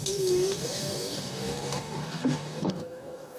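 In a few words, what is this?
electric motor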